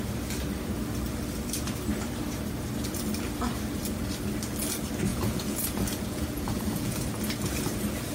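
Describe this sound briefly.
Faux-leather moto jacket being put on and adjusted: faint scattered rustles and light clicks of its zippers and metal hardware, over a steady low hum.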